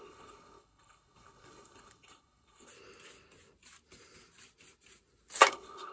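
A run of short, faint hand strokes across a hand-scraped cast-iron surface, then a single loud, sharp knock near the end.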